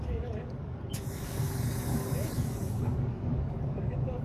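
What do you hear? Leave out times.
Petrol-station air hose inflating a bicycle tyre through its valve.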